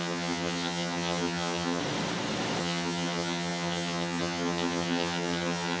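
Steady rushing air and motor noise from the electric blower that keeps an inflatable bounce house inflated, running without a break.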